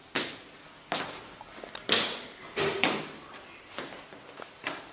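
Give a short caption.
Hurried footsteps on stairs.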